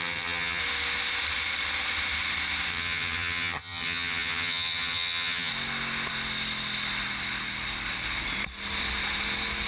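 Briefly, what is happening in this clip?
Sportbike engine at speed, heard under a heavy rush of wind. Its pitch falls and rises several times.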